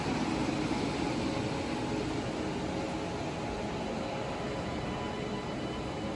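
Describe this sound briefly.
WAP-7 electric locomotive moving along the platform at low speed.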